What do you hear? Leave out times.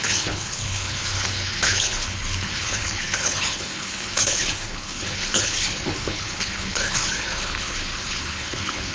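Diced vegetables sizzling in oil in a metal wok while a metal spatula stirs them.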